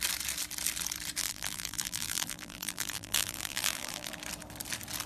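Clear plastic bag crinkling and crackling as it is handled and opened, a continuous run of small sharp crackles.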